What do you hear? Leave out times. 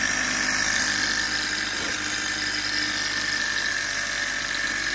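Enjomor horizontal-flywheel hot-air Stirling engine running fast on its alcohol burner: a loud, steady mechanical buzz with a high whine held at one pitch.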